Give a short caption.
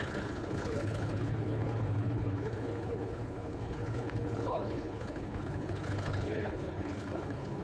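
City bus interior: the engine drones steadily, swelling and easing several times, under indistinct passenger voices.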